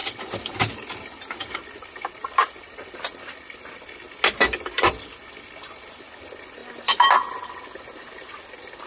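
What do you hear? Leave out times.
Scattered light knocks and clinks.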